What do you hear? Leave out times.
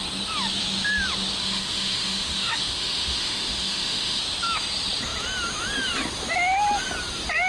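Newborn kittens mewing: many short, high-pitched mews scattered at irregular intervals.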